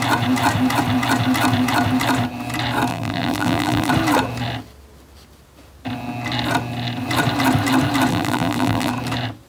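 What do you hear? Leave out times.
Juki sewing machine stitching zipper tape onto a fabric panel.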